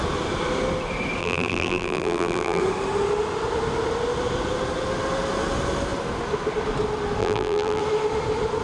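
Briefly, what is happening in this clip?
Electric racing go-kart's motor whining, its pitch rising and falling as the kart speeds up and slows through the corners, over a steady rumble of the wheels and chassis. A few short tyre squeals come in the turns.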